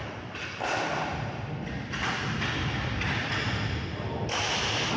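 Roller hockey play echoing in an arena: a run of sudden knocks and thuds from sticks and the puck, the loudest near the end.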